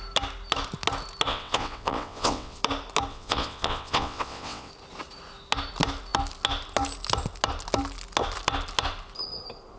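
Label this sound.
stones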